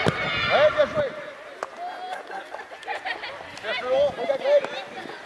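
High-pitched children's shouts and calls on a football pitch, loudest in the first second and again near the end, with a few sharp thuds of a football being kicked.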